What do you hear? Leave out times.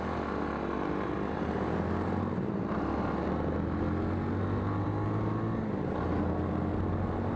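Motorcycle engine running under way with heavy wind and road noise.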